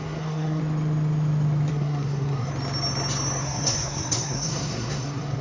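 Single-decker bus engine heard from inside the passenger cabin, a steady low drone that swells about half a second in, on a bus with an exhaust leak. Between about two and a half and four and a half seconds in, a high-pitched squeal and three short sharp hisses cut across the drone.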